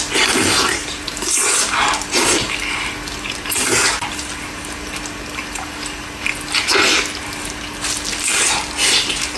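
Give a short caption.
Close-miked eating of braised pork knuckle.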